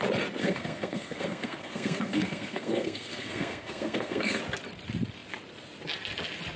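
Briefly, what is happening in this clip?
Portable barbecue parts and cardboard packaging being handled during assembly.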